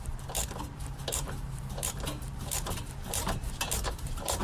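Hand ratchet clicking in quick, uneven strokes as a tight, rusty rear hub bearing bolt is slowly backed out, with a steady low hum underneath.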